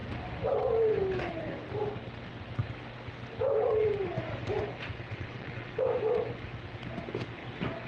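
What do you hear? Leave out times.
A dog barking in four short bouts, each call falling in pitch, over a faint steady hum.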